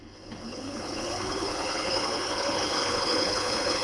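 A mill-drill's spindle motor starting up: its whine rises in pitch over about two seconds, then runs steadily.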